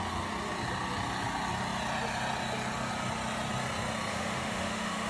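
Semi truck's diesel engine running steadily, a constant low hum under an even wash of noise.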